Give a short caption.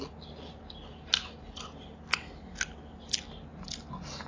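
Mouth sounds of a person eating rice by hand: chewing with many short, irregular wet smacks and clicks, now denser, now sparser, as rice is mixed with the fingers and eaten in handfuls.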